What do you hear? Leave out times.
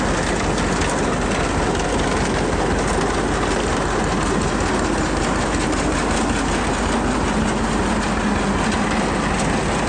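A steel farm elevator's chain conveyor running steadily, driven through a PTO shaft by a John Deere tractor, with the tractor's engine running underneath.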